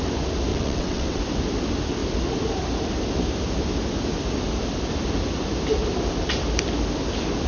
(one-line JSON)
{"title": "Negast forest, Schupperbaum, Rügen - Owl [Waldkauz] concerto #3", "date": "2021-11-12 00:05:00", "description": "Waldkauzes in the autumn woods - the higher pitched \"ki-witt\" is the female call - the classical \"huuu-huu\" is male owl - there seem to be more than 2?\novernight recording with SD Mixpre II and Lewitt 540s in NOS setup", "latitude": "54.37", "longitude": "13.28", "altitude": "14", "timezone": "Europe/Berlin"}